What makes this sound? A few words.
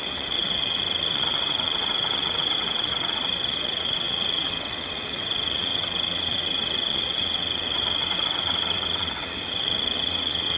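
cricket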